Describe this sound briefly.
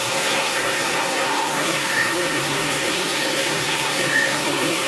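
Craftex CX125HC benchtop helical-head thickness planer running while a pine board feeds through it without hesitating.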